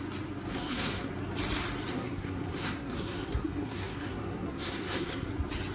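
Light clinks and scrapes of a ladle dipping thick batter from a bowl and pouring it into the moulds of an electric mini cake maker, over a steady low hum.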